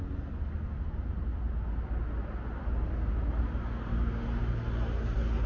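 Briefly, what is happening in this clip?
Steady city traffic noise with a low rumble.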